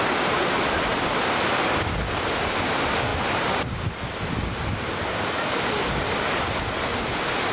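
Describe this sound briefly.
Crest-gate discharge at Yuda Dam: a loud, steady rush of water pouring from the gates and crashing into the plunge basin, with spray-laden wind buffeting the microphone.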